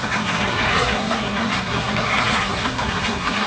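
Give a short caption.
Small Harbor Freight 1¼ cubic foot electric cement mixer running with a steady hum, birds chirping faintly.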